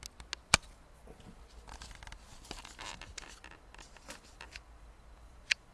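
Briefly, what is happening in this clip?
Newspaper crinkling and rustling under puppies wrestling on it.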